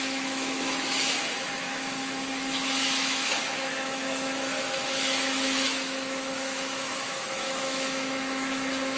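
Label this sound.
factory machinery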